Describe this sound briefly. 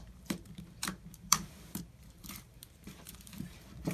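Floam slime packed with foam beads being squeezed, folded and stretched by hand, giving irregular crunchy crackles and pops.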